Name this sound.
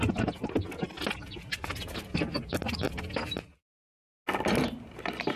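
intake manifold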